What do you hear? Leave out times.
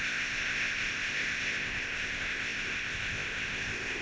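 Suzuki KingQuad ATV being ridden at speed along a gravel trail: a steady rush of wind and road noise with the engine's hum running underneath.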